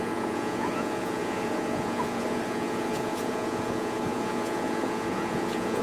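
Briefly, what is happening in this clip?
Steady mechanical hum made of several held tones that do not change.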